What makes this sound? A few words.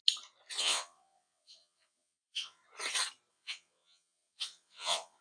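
chewing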